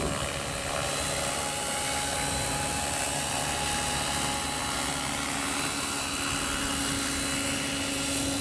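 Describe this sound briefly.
Electric radio-controlled model helicopter flying, its main rotor and electric motor running at constant speed with a steady pitched whine over a whooshing rotor wash.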